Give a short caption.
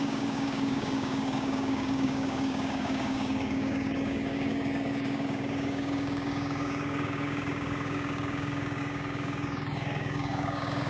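Kirloskar rice harvester running with a steady engine drone and a strong hum.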